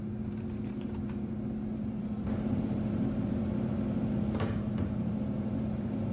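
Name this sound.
miter saw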